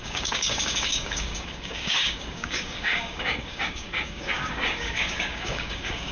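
Small dog rolling and wriggling on its back on a tiled floor, its claws and body clicking and scuffing on the tiles, with one short, loud yip about two seconds in.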